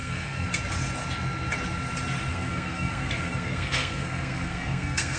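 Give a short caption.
Steel spatula stirring and scraping a yogurt gravy in a metal kadai, its blade knocking against the pan in frequent sharp clicks. A steady hum runs underneath.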